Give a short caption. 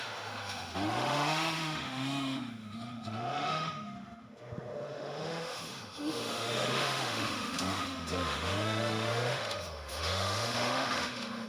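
Off-road racing buggy's 1000cc-class engine revving hard and easing off again and again as it drives up a loose dirt slope.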